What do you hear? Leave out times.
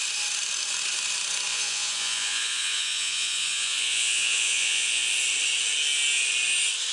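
Angle grinder with a thin abrasive disc grinding into the steel of a hammer head.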